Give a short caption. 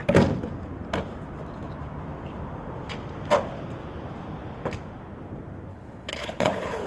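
Skateboard sounds on concrete: wheels rolling loudly, sharp tail pops and clacks, and the board and wheels slapping down on landings, over several separate tries.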